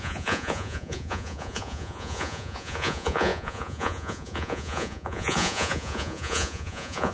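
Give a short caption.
A cardboard shipping box being cut open with a small knife and pulled apart: scraping and rustling with scattered sharp clicks and knocks.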